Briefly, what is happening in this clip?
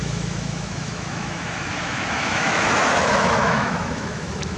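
Road traffic.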